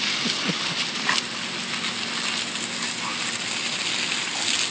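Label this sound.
garden hose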